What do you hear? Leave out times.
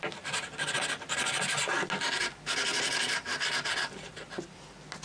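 Hardened steel knife blade being hand-sanded wet against abrasive paper on a block, in long runs of rapid back-and-forth strokes broken by short pauses.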